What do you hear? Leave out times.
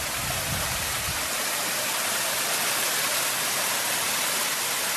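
Mountain stream rushing over rocks, a loud steady hiss of running water from a small cascade and rapids.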